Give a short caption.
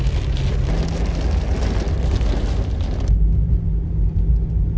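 Car driving on a wet road in heavy rain, heard from inside the cabin: rain on the windshield and tyres hissing on the wet road over a heavy low road rumble.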